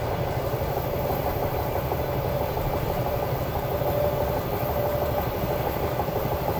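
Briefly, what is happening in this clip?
Moving train running steadily: a constant low rumble with the rush and rattle of wheels on rails.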